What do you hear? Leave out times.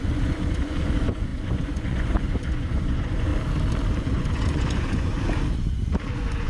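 Wind rushing over a chest-mounted action camera's microphone during a fast mountain bike descent, over steady tyre noise on the dirt trail, with a few faint clicks and rattles from the bike.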